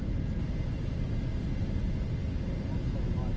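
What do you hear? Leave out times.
Steady low rush of airflow and engine noise on the flight deck of a Gulfstream G650 business jet in descent.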